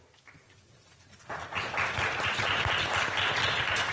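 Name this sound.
applause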